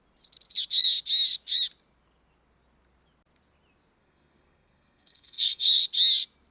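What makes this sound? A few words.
bird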